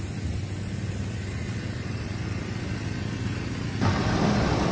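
An engine idling steadily with a low hum. About four seconds in, a louder, rougher noise comes in.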